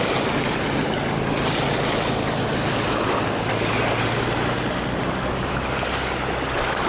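Small waves washing gently onto a sandy, shell-covered shore in soft swells every second or two, with wind buffeting the microphone.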